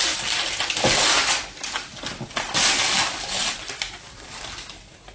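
Tissue paper rustling and crinkling as it is pulled out of a gift bag, in uneven snatches that are loudest in the first half and die down near the end.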